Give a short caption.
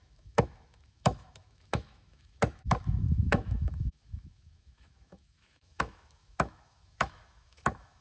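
Chopping blows of a blade into the ends of dead cedar poles, sharpening them to points.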